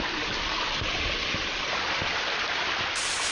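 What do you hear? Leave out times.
Water running and splashing over rock shelves in a small waterfall cascade: a steady rushing hiss with small splashes.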